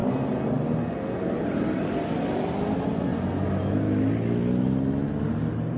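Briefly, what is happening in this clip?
A motor vehicle engine running and revving as it drives, loud and steady.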